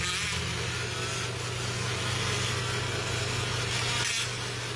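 Handheld rotary tool running steadily as its small bit polishes an engine freeze plug, with two brief harsher bursts, near the start and about four seconds in.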